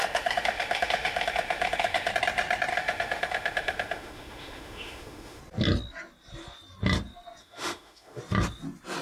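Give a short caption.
Animal calls.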